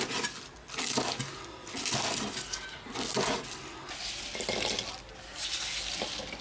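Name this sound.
knife chopping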